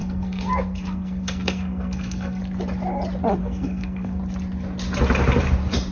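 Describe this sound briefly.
Two-week-old puppies giving short faint squeaks and whimpers as they squirm in a pile.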